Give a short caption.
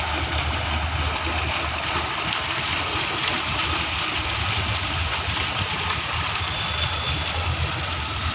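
Decorative fountain's water jets splashing into their basin: a steady rush of falling water, with a low hum underneath and a few faint, short high chirps.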